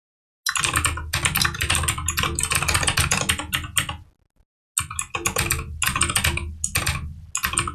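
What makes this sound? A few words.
keyboard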